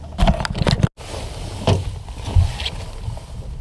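Several sharp knocks and rattles of handling on a small fishing boat, then a brief dead gap about a second in, followed by a few more thuds over a low rumble.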